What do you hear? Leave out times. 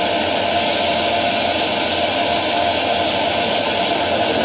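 Model Class 142 Pacer's sound decoder playing a diesel engine idling steadily through its small speaker.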